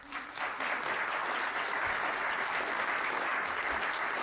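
Audience applauding, swelling up within the first second and holding steady.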